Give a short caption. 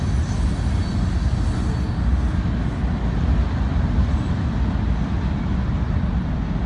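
Freight train cars rolling past: a steady, unbroken rumble of steel wheels on rail.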